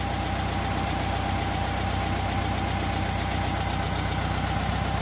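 Carbureted air-cooled VW flat-four engine of a single cab pickup idling steadily, the idle sitting a little high. It won't idle down, which the mechanic puts down to bent throttle linkage.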